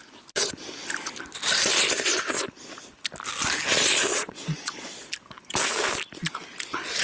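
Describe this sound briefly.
People biting into and chewing juicy slices of raw watermelon close to the microphone.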